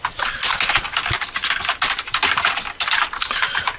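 Fast typing on a computer keyboard: a dense, irregular run of key clicks.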